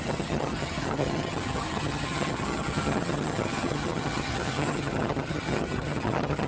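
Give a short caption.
Honda Varadero 125 motorcycle on the move, its small V-twin engine running under heavy, steady wind rush on the bike-mounted microphone.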